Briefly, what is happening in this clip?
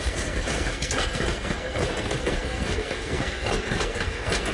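Passenger train rolling past, its wheels clicking and clacking over the rail joints.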